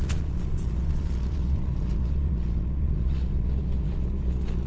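Small petrol engine running at a steady, even idle, with its ignition coil working again after a fault.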